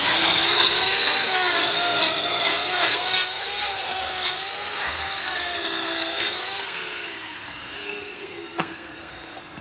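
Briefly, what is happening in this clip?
Hand-held angle grinder with a hoof-trimming disc cutting into a cow's hoof.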